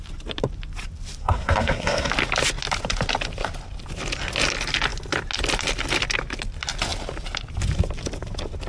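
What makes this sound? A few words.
metal bar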